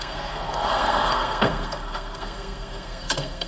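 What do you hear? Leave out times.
Three sharp knocks.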